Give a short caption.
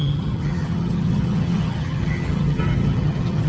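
Steady low rumble of a motor vehicle engine running, with a few brief, faint high-pitched tones over it.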